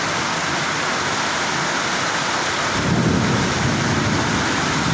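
Heavy monsoon rain pouring steadily, with a low rumble swelling in about three seconds in.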